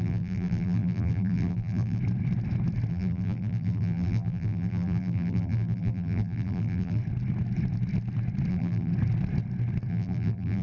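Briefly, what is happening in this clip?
Mountain bike riding over dirt and gravel tracks, heard through a GoPro: a steady low rumble of wind buffeting and tyre rolling noise.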